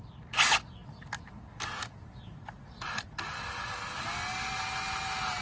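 Hart cordless drill driving a screw into a plastic car bumper. It gives three short trigger pulls, then runs steadily for about two and a half seconds, its pitch rising as it spins up, and stops just before the end.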